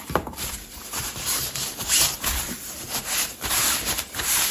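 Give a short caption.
Clear plastic window of a stroller canopy being rubbed and wiped by hand with soapy cleaner, in repeated scratchy strokes.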